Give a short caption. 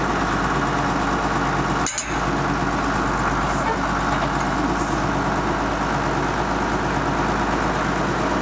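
Loader tractor's engine running at a steady idle.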